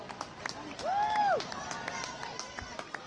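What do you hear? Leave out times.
Roadside crowd cheering and calling out to passing marathon runners, over the patter of many running footsteps on the road.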